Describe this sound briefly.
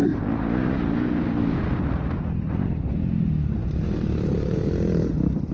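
Motocross bike engine revving hard and easing off over and over, its note repeatedly rising and falling as the throttle is opened and shut around the track, with wind rush on an onboard microphone.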